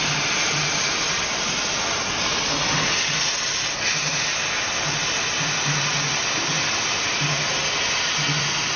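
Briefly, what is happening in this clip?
Nd:YAG laser cutting machine cutting steel sheet: a steady hiss, with a low hum coming and going in short, irregular pulses.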